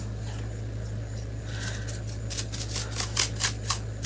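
Paintbrush dry-brushing across a black metal lantern: quick, faint scratchy strokes, about four a second, starting about halfway in, over a steady low hum.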